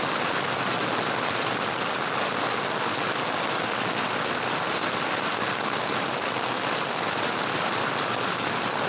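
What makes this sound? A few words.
rain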